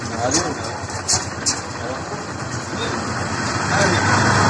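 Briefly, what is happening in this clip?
Busy market-street background noise.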